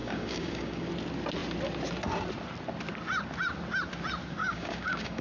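Sharp knocks and rustles from handling a tied plastic trash bag, loudest about two seconds in. Then a bird calls six times in quick succession, about three calls a second.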